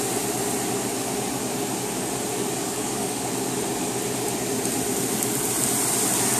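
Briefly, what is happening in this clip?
Steady mechanical hum with a low drone.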